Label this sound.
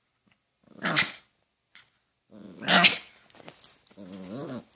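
dog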